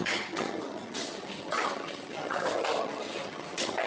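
Indistinct voices in a small room, broken by about six sharp, irregular knocks and slaps.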